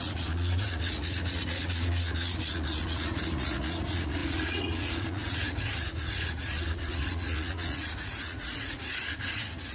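Dry hand-sanding of hardened body filler on a car door panel with sandpaper on a sanding block, in rapid back-and-forth scratchy strokes, about four a second, becoming slower and longer near the end.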